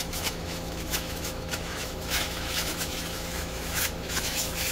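Paper towel rustling softly as it pats and wipes a statue dry, a few faint rubbing sounds over a steady faint hum.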